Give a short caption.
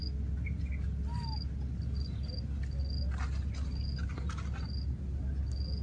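Outdoor ambience.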